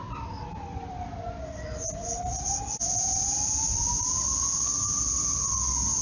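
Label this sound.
tone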